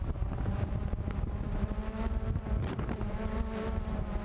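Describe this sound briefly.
DJI Phantom quadcopter's motors and propellers running in flight, heard up close from the camera on the drone.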